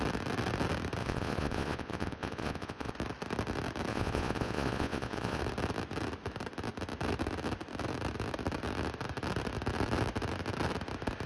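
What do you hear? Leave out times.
A Kerala temple-festival vedikettu fireworks barrage: firecracker blasts go off in such rapid, dense succession that they run together into one unbroken, loud din.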